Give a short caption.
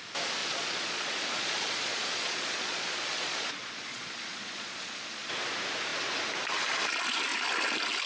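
Water pouring and splashing, its level jumping in abrupt steps.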